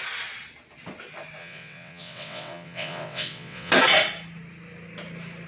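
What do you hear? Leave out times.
Dishes and utensils clattering and knocking against each other and the sink as they are washed by hand, with a few sharp clanks.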